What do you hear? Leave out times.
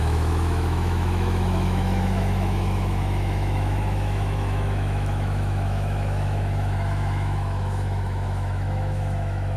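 New Holland 3630 tractor's three-cylinder diesel engine running steadily under load while it pulls a heavy disc harrow in four-wheel drive.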